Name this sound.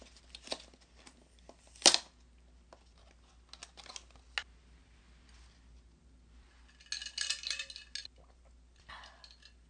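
paper bag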